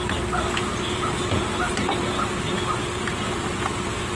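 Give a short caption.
Scattered clicks and taps of a screwdriver on the plastic housing of a handheld vacuum cleaner as the shell is pried apart.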